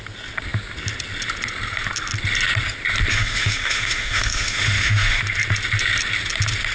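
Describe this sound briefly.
Skis sliding and scraping over snow, with wind rumbling on an action camera's microphone. The noise comes in two stretches.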